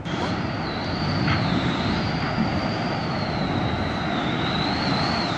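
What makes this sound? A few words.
fire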